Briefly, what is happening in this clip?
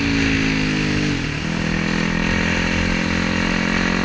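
Yamaha WR426F's single-cylinder four-stroke engine idling with a steady low pulse.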